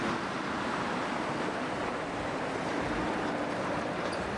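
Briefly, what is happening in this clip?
Volvo FMX 460 tractor unit with a diesel engine pulling a tipper semitrailer along a rough field track close by: engine running under the loud rumble of tyres and trailer.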